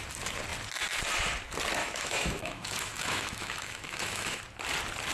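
Parcel wrapping being pulled off and crumpled by hand: irregular crinkling and crackling, loudest about a second in.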